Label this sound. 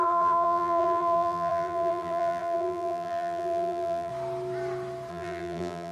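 bell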